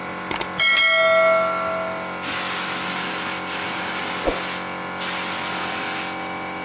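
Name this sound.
spray gun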